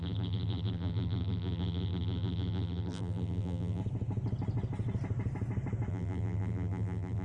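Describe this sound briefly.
Engine of heavy digging machinery running steadily with a low, even throb.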